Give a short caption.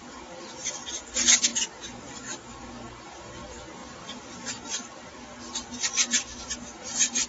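Small clear zip-lock plastic bag crinkling and rustling in the hands as a paper earring card is slid inside, in quiet, irregular little crackles.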